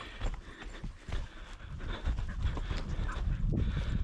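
Footsteps of a person walking through dry grass and sagebrush, about two steps a second, with the brush crunching and rustling underfoot.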